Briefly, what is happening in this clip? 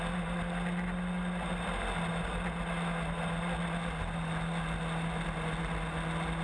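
Onboard sound of a Legends race car's engine, heard over steady wind and road rush.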